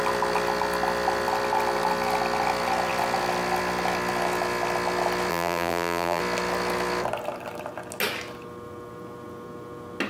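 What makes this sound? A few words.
espresso machine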